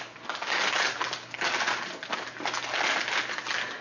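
Packaging being opened by hand to unwrap a mailed book: irregular crinkling and rustling.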